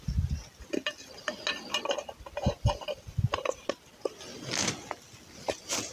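Close handling noise from baiting a fishing hook with a worm and taking up the float rod: irregular small clicks and taps, a few dull thumps at the start, and two brief rustles of jacket or reeds near the end.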